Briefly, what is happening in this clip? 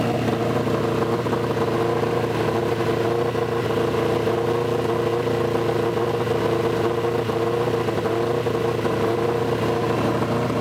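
Turbocharged Honda K-series four-cylinder engine in a Toyota MR2 idling steadily on its first start-up.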